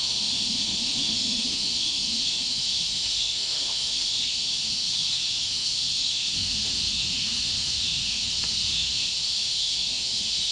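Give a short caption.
Steady, high-pitched chorus of insects.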